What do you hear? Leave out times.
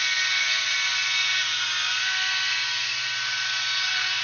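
Electric motors and propellers of an RC airship whining, the pitch rising and falling as the throttle changes.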